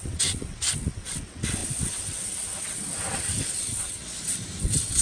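Aerosol can of CarQuest brake cleaner spraying: several short bursts, then one long spray of about three seconds, then a few more short bursts near the end. The spray is flushing metal drill shavings out of a drilled-out stripped bolt hole in the engine's valley cover.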